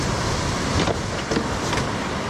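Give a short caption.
Wind rumbling on the microphone over steady surf, with a few short knocks from plastic fish crates being handled.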